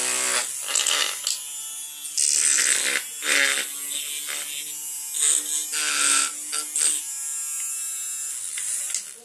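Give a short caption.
Small electric motor of a homemade micro circular saw made from a toy jigsaw, switched on in short bursts. Its whine rises and falls as it spins up and down.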